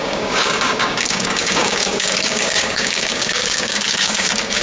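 A stack of baseball trading cards being handled and flipped through: a run of quick, dry clicks and crinkles that grows busier about half a second in.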